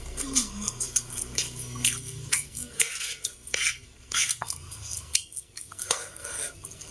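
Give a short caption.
Close-up chewing and slurping of instant noodles, with many short wet mouth clicks and a few clinks of a metal fork against the plate.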